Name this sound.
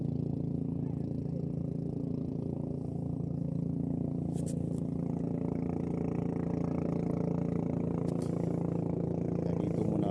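engine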